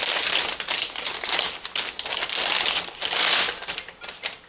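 A paper fast-food takeout bag crinkling and rustling as it is folded and handled, in uneven crackles that are loudest about three and a half seconds in.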